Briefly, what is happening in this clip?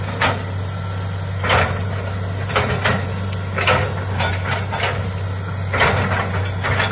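Hitachi crawler excavator's diesel engine running steadily with a low drone.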